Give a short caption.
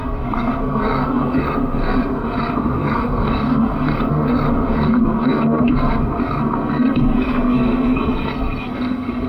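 Electric bike riding on a paved path: the steady hum of its motor with tyre and frame noise, and a fast, even ticking.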